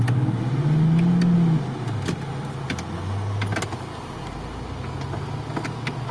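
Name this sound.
car engine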